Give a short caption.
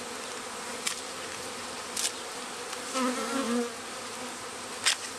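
A honeybee swarm buzzing as a steady drone.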